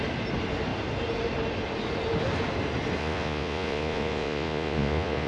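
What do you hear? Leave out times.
Enclosed autorack freight cars rolling past on jointed track: a steady, loud noise of steel wheels on rail.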